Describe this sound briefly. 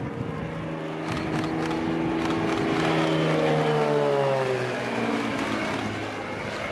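Single-engine aerobatic propeller plane droning through a display manoeuvre.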